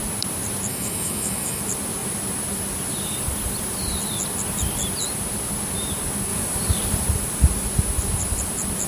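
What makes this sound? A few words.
insects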